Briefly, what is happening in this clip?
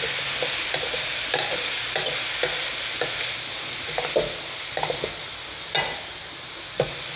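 Young papaya and spice paste sizzling in hot oil in a pan while being stirred, with repeated scrapes and knocks of the stirring utensil against the pan.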